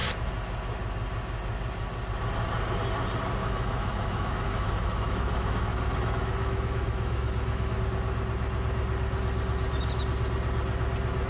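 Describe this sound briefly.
A High Speed Train (Class 43 diesel power cars with Mark 3 coaches) running past at speed: a loud, steady rush of wheel and air noise with a high whine from the power car.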